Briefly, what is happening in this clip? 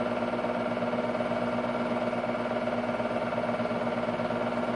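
Technicolor 810 instant movie projector running an 8mm film-loop cartridge: a steady motor hum with the fast, even clatter of the film transport.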